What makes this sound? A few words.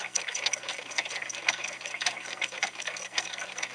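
clock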